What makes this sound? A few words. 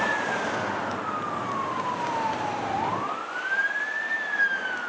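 fire truck siren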